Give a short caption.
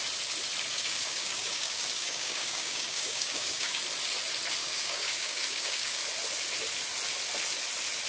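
Thin waterfall: many slender streams of water falling from a rock ledge and splashing into a shallow pool, a steady, even hiss full of small splashes.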